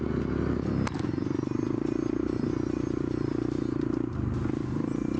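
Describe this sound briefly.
A four-stroke single-cylinder trail bike engine runs steadily up close under the rider.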